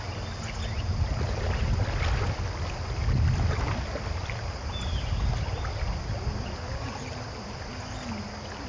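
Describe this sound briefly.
Shallow river flowing over a stony riffle.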